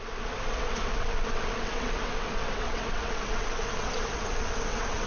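A flying insect buzzing steadily at one pitch, its wings humming with a slightly fluttering loudness.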